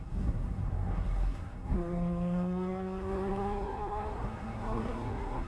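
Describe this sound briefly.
Turbocharged Mazda RX-7 FD3S twin-rotor rotary engine heard from inside the race car's cockpit under hard acceleration. The revs climb in repeated runs, breaking off at each gear change.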